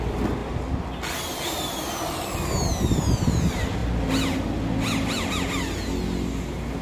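Handheld electric drill run in short bursts, its whir falling in pitch as the motor winds down after each trigger pull: once about a second in, then twice more around the middle. A steady low rumble runs underneath.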